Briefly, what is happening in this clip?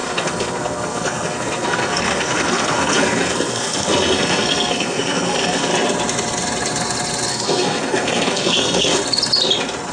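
Drill press running, its bit boring through a laminated mahogany-and-cedar tiller, with a steady motor hum under the cutting.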